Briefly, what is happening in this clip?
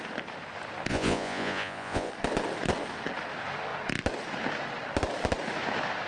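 Broekhoff Tornado Superset consumer firework cakes firing a rapid, continuous barrage of shots and bursting stars.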